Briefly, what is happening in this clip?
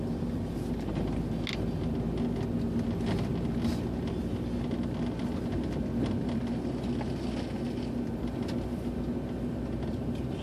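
A car driving on a snow-covered road, heard from inside the cabin.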